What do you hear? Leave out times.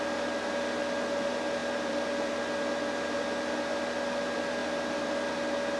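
HP Pavilion desktop PC's cooling fans, chiefly its stock 3-pin case fan, running at full speed: a steady, crazy loud rushing drone with a constant hum tone in it. The owner thinks the fans run flat out because the new motherboard does not slow these 3-pin fans, though he can't confirm it.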